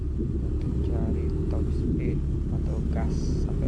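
Steady low rumble of a Yamaha Aerox 155 scooter being ridden, its single-cylinder engine mixed with heavy wind buffeting on the handlebar-mounted camera microphone.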